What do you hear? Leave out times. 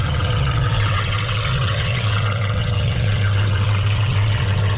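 V8 sports car exhaust running loud at low revs, a steady low drone.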